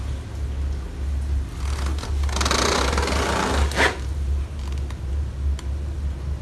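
Rustling and scraping from the camera being handled close to the microphone for about two seconds, ending in a sharp click, over a low steady hum.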